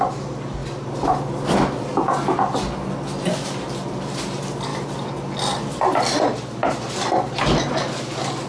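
Scattered clinks and knocks of dishes and utensils being handled, a few at a time with short gaps, over a steady low hum.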